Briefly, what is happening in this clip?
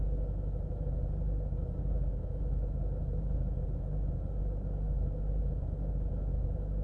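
Lada race car's 1.6-litre four-cylinder engine idling steadily in neutral, heard from inside the cockpit.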